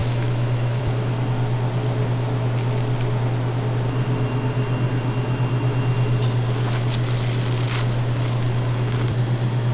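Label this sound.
doughnut tearing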